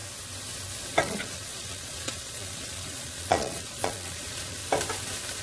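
Meat frying in a stainless-steel pan with a steady sizzle while sliced vegetables are tipped in from a bowl, with several sharp clinks against the pan.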